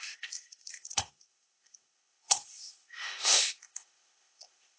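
Computer keyboard and mouse clicks as an address is typed and a link clicked: scattered light taps, with two sharper clicks about a second apart.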